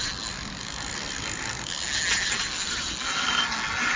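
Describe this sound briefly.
Spinning reel being cranked with a clicking, ratcheting sound while a hooked fish pulls the rod over. It is wound in spells with several short pauses.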